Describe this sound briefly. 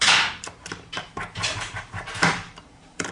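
Small clicks and taps of tools and parts as a smartphone is reassembled and screws are driven into its loudspeaker bracket with a precision screwdriver.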